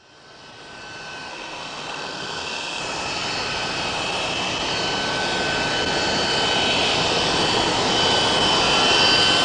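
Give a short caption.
Jet engines of an early Boeing 737 (737-200) on the runway. The noise fades in from silence and grows steadily louder.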